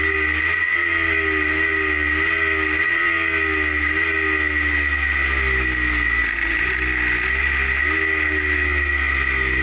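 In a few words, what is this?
snowmobile engine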